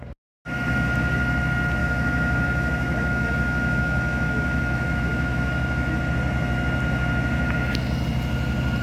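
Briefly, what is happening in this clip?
Fire engine's engine and built-in water pump running steadily while it feeds a hose line, a high steady whine over a low drone.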